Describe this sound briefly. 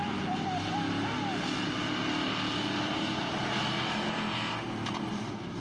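A pack of pure stock race cars running at racing speed on a dirt oval: a loud, steady engine drone whose pitch rises and falls as the cars go through the turn.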